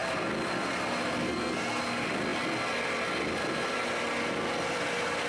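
Duramax diesel engine of a mega mud truck on tractor tires running steadily as the truck creeps slowly through deep mud.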